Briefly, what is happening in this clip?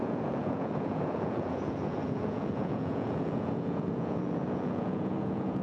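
Aprilia Tuono V4 1100's V4 engine pulling under load, its pitch climbing slowly again and again as the revs rise, over steady wind noise.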